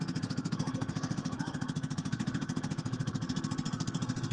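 Pumpboat's small engine running steadily under way, a fast, even pulse of firing strokes.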